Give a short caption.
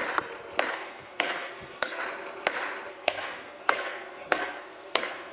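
Forge blower running with a steady hum.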